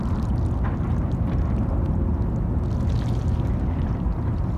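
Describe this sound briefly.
Moving harbour water below, a steady low rumbling wash with a few faint ticks or small splashes.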